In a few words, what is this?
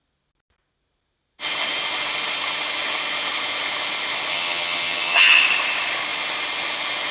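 aurora clap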